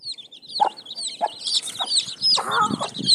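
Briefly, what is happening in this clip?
Aseel hen clucking, several low clucks, while her chicks peep in rapid, high, falling chirps.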